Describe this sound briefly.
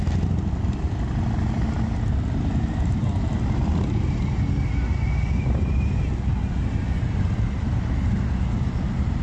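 Several large V-twin cruiser and touring motorcycles pulling away one after another at low revs, making a steady, deep engine rumble.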